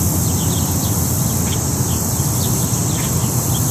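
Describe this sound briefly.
Summer park soundscape: a steady, high-pitched drone of insects, with short bird chirps scattered through it and a low steady rumble underneath.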